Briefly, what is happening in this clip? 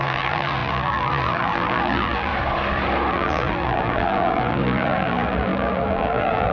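P-51D Mustang's Packard Merlin V-12 at full takeoff power with its propeller, running loud and steady as the fighter rolls past, lifts off and climbs away.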